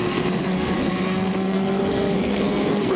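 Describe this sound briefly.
Kawasaki superbike's inline-four engine heard from an onboard camera at speed, its note climbing under acceleration and falling away under braking several times over the lap.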